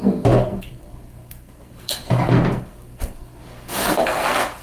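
A few knocks and clicks of things being handled and set down: a sharp one about half a second in, then several more around the middle. A soft rustling hiss follows near the end.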